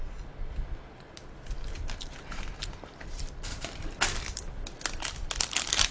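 Thin plastic macaron wrapper crinkling as it is handled and peeled open, a run of crackles that comes in clusters, busiest about four and a half seconds in and again toward the end.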